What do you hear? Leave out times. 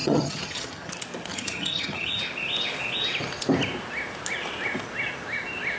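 Plastic parts bags crinkling and metal brackets and small hardware clinking as an air-spring kit is unpacked, with a few sharper knocks. A small bird chirps in short repeated phrases throughout.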